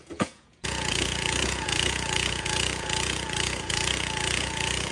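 Two-man gas-powered earth auger running under load as its bit bores a post hole into the hillside; the engine comes in suddenly about half a second in, after a few light knocks.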